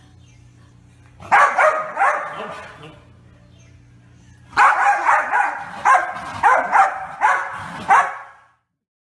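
Corgi barking for a treat held above it: three barks about one and a half seconds in, then a quicker run of about nine barks a few seconds later.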